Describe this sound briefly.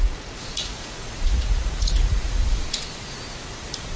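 Computer mouse clicking.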